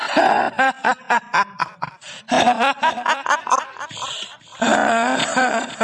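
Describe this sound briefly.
A woman's shrill, cackling ghost laugh, the kuntilanak's 'hihihi', in about five rapid pulsing bursts.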